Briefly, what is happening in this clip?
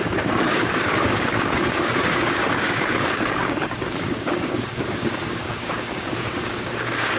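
A boat's engine running steadily, with a constant hum under a rush of wind and water noise.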